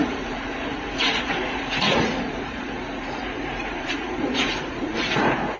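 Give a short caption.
Scattered knocks and clicks of a stainless-steel frying pan, its glass lid and the gas stove being handled, over a faint steady hum.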